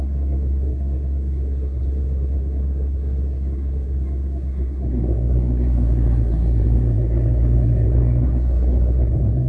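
2024 Ford Mustang Dark Horse's 5.0-litre V8 idling through its quad-tip exhaust with a steady low rumble, still cold from a morning cold start. About five seconds in, the exhaust note grows louder and stays up.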